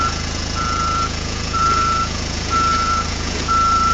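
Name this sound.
reversing alarm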